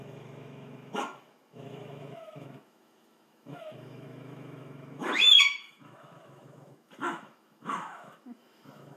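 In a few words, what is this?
dog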